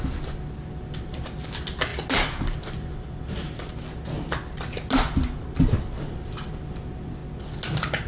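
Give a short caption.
Rigid plastic trading-card holders clacking as they are handled and set down one after another.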